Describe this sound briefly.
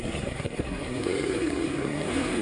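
2011 Yamaha TW200's single-cylinder four-stroke engine running under way on the road. Its pitch climbs several times as it accelerates through the gears.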